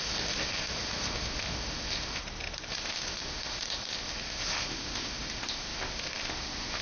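Ticking of a DUFA (Etzold & Popitz) longcase clock's pendulum movement, fully restored and serviced. A cluster of sharper, louder clicks comes about two and a half to four seconds in.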